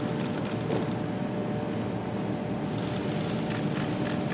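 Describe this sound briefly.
Steady street noise with a low engine hum from a waiting vehicle, under faint background voices.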